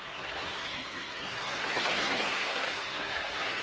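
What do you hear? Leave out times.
Small waves lapping on a rocky shore, rising and falling.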